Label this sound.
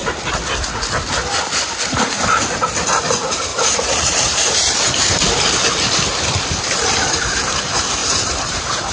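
dog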